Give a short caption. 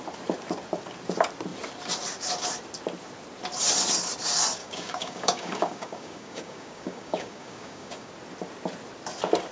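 Hands kneading bread dough in a metal bowl: irregular soft pushes and squishes with light knocks against the bowl.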